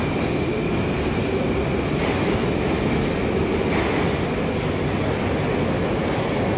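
Moscow Metro train running through the station, a steady rumble with a faint high whine, heard in the echoing station hall.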